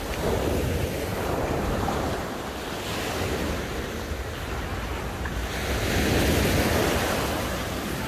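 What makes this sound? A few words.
sea waves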